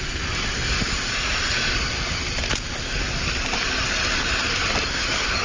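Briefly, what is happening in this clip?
Mountain bike ridden fast down a dirt trail: tyres rolling over the ground and the bike rattling over bumps, with scattered sharp knocks, under steady wind rumble on the microphone.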